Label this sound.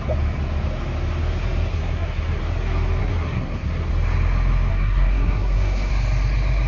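vehicle engine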